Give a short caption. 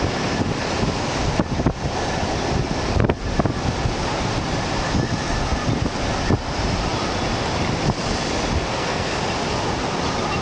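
Hurricane-force Bora wind buffeting the microphone in gusts, over storm waves surging and breaking against a harbour quay: a loud, steady rushing noise.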